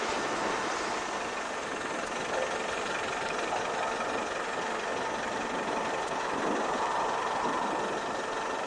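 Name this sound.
jet engine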